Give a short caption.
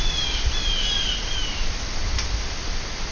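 Wind buffeting the microphone as a steady low rumble.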